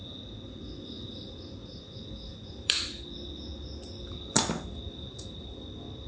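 Two sharp snips of diagonal side cutters biting through the copper winding wire of a motorcycle stator coil, about a second and a half apart: the winding's ground lead being cut.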